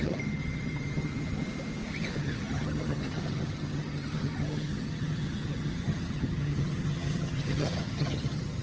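Wind buffeting the microphone of a body-mounted camera, a low rumble that swells near the end, with light rustling clicks. A thin, high, steady whistle holds for about two seconds near the start.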